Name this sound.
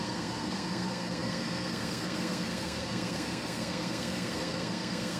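airbrush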